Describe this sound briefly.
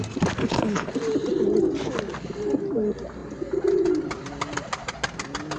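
Domestic pigeons cooing over and over, several birds overlapping.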